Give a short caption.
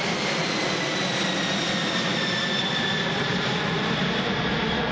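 Boeing 747-400 freighter's four jet engines at climb-out power as it passes low overhead.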